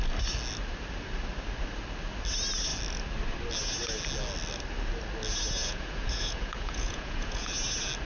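A fly reel's click-and-pawl ratchet buzzing in about six short bursts of roughly half a second each, as line moves on the reel of a spey rod bent under a hooked steelhead. A few sharp clicks fall between the bursts, over a low rumble of wind and water on the microphone.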